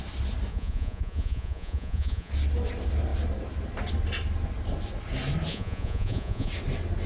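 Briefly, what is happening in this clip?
Tyre rubber rubbing and scraping against a steel wheel rim on a tyre changer as the tyre is worked by hand, with scattered small clicks over a steady low hum.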